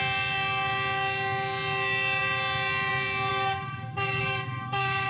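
Horn of a Pakistan Railways GEU40 diesel-electric locomotive sounding a long multi-tone blast. The blast is broken twice briefly, about four and five seconds in, then sounds again. A low rumble of the approaching train runs underneath.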